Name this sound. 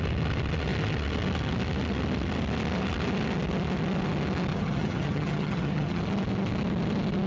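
rocket engine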